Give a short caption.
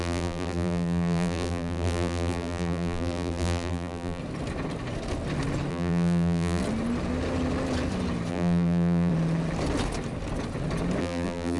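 Off-road rally vehicle's engine running under load, its pitch climbing and dropping back several times with throttle and gear changes, under rough driving noise and a few sharp knocks.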